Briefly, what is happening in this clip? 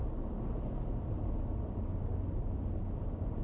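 Steady low rumble of tyre and wind noise heard inside a car's cabin at highway speed, with a low drone that swells and fades now and then.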